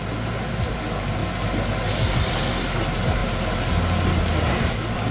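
Flour-dredged salmon fillets frying skin side down in hot olive oil, a steady sizzle from the quick sear. The sizzle grows briefly louder and hissier about two seconds in.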